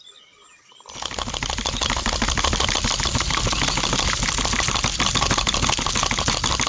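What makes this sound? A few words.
small electric motor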